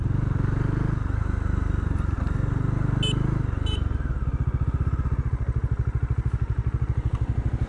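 Motorcycle engine running at road speed with wind noise on a helmet-mounted camera. Two short high blips sound a little past two and a half and three and a half seconds in.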